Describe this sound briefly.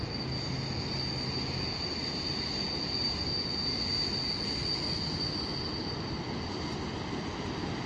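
Six-car ER9M electric multiple unit drawing into the platform.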